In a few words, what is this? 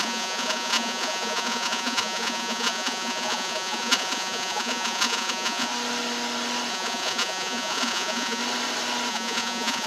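blender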